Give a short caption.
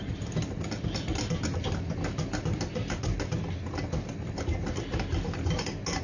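Wire whisk beating thick semolina cake batter in a glass bowl.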